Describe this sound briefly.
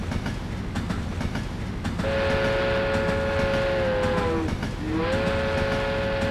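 A train running with a steady low rumble.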